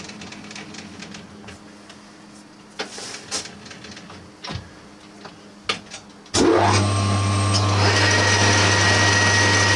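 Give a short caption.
Light clicks and taps of handling.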